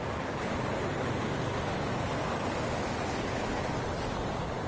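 Surf washing over the shallows: a steady rush of broken waves and foam running over sand.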